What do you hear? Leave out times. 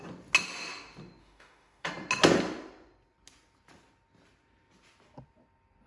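Steel square tubes clanking against each other and the steel bench as they are gathered and stacked.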